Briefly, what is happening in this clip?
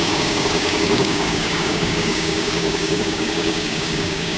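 Rally car engine running as the car drives up a hillclimb course through a tight bend, a steady loud engine drone.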